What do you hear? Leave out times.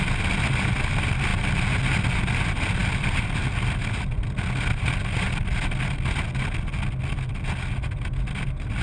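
Car driving steadily at road speed: a continuous low drone of engine, tyre and wind noise, heard from a camera mounted outside on the hood.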